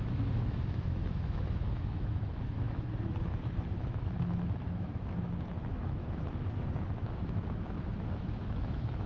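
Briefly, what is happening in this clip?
Busy street in the rain: a steady hiss of rainfall over the low hum of vehicle engines.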